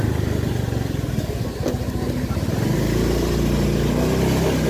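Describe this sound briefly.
Honda BeAT scooter's small single-cylinder engine running while riding, its note rising and easing off several times with the throttle, over a steady low rumble of wind and road noise.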